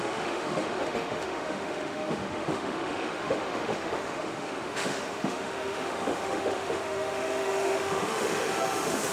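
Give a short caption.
PESA electric multiple unit in PKP Intercity livery rolling slowly past along the platform.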